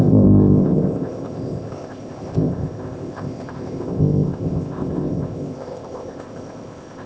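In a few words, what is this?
thunder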